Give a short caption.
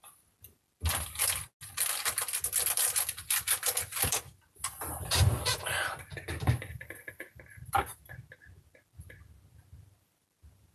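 Irregular bursts of crinkling and rustling as a small plastic bag of hardware is opened and its parts handled.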